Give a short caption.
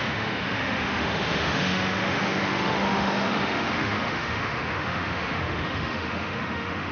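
Road traffic noise heard from a moving vehicle: a steady rush of engines, tyres and wind, with a motorcycle riding close alongside.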